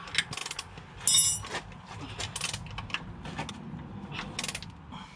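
Hand tools working the transmission mounting bolts: irregular ratchet-wrench clicks and metal-on-metal clinks, with a short high squeak about a second in.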